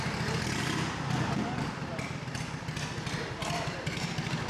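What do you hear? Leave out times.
1926 Indian Scout V-twin motorcycle engine running loud and steady inside the wooden drome.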